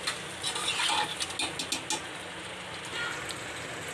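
A spoon stirring lotus stem slices in thick masala inside an aluminium pressure cooker, clinking and scraping against the pot several times in the first two seconds. After that, only a faint sizzle of the masala cooking.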